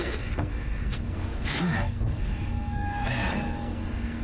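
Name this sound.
breathing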